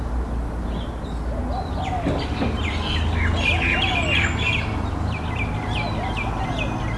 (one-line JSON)
{"title": "Totara Vale, Auckland, New Zealand - 7AM Breakfast Near Ellice Road", "date": "2012-03-07 07:30:00", "description": "This is a recording out of my window from my H4n during breakfast before I head for class.", "latitude": "-36.77", "longitude": "174.73", "altitude": "47", "timezone": "Pacific/Auckland"}